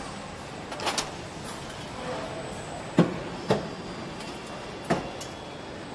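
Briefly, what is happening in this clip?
Car assembly line noise: a steady hum of factory machinery with about six sharp clicks and knocks.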